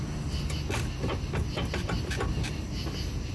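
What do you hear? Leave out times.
Irregular metal clunks and knocks from the last stator section of a three-stage Kodiak jet pump being rocked back and forth by hand to work it loose from the pump.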